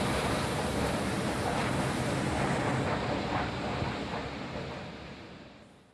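Steady rushing of wind and rain during a cyclonic storm; it fades away over the last second or so.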